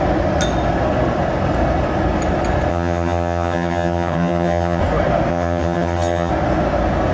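Metal spoons clinking a few times against spice bowls and a steel wok as ground spices are added to the chicken, over a steady rushing kitchen roar.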